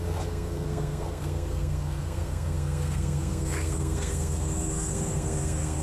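A steady low mechanical hum, like a motor or engine running, fills the clip, with a thin high whine joining it about halfway through. Over it come a few faint short crunches of a Bernese mountain dog tearing at grass.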